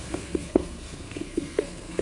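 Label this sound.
hand tool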